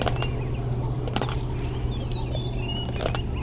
The sounds of a group of 3 lions eating the bones of an Impala antelope. recorded from a game viewing vehicle with EM172 capsules concealed in my "beanie" to a Sony ICD-UX512.